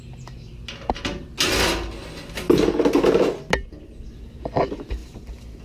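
Clattering and knocking of tools and metal parts being handled, with a louder rattling stretch about two and a half seconds in and a sharp click just after it.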